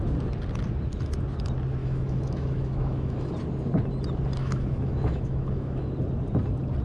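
A boat motor hums steadily and low, under wind and water noise on the microphone. Light, scattered clicks come as the hook and line are handled.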